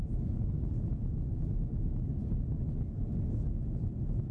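Steady, loud low rumble inside the cabin of an Airbus A330-300 during its takeoff roll: its Rolls-Royce Trent 700 engines at takeoff thrust and the runway rumble, heard from a window seat over the wing.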